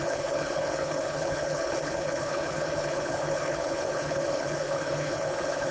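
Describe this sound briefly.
Milk boiling in a double-walled stainless steel milk boiler on a stove hob: a steady rushing hiss that does not change.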